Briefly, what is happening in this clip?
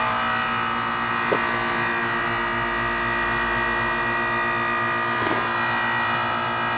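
2004 Carrier 10 SEER 3-ton heat pump outdoor unit running in defrost mode, its compressor giving a steady electrical buzzing hum while the outdoor fan is stopped.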